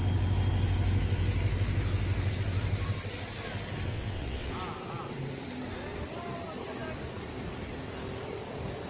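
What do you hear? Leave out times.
HGMU-30 diesel-electric locomotive pulling a departing express train past, its engine running loud with a deep throb and a whine that rises and falls.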